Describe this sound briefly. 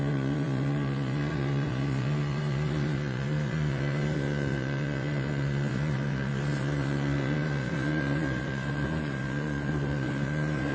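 Motorboat engine running at a steady pitch, heard from aboard with water rushing past and wind on the microphone.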